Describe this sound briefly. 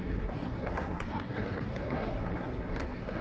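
Ice skate blades scraping and cutting across rink ice.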